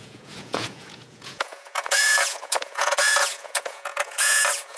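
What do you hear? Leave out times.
Cordless drill/driver backing out the TV main board's mounting screws.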